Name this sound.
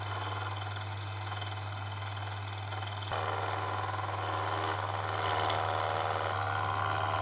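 lathe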